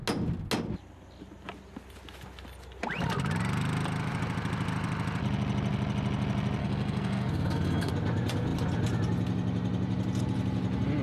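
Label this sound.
grinder, hammer, generator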